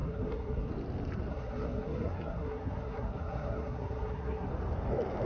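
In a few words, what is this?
jet engine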